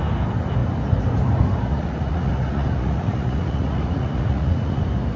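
Steady low rumble of city traffic, with a faint thin high tone running through it.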